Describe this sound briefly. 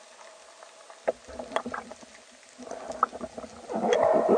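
Sound picked up by an underwater camera: a faint steady hum.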